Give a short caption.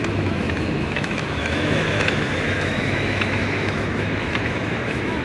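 Busy city street ambience: steady traffic noise from cars and buses, with the clicks of pedestrians' footsteps close by.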